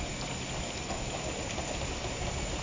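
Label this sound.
steam locomotive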